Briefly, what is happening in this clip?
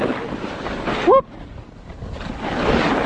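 Wind rushing over the camera microphone and a snowboard scraping and carving across packed snow during a run.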